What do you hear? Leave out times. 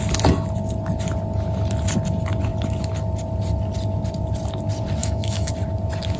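Kittens meowing.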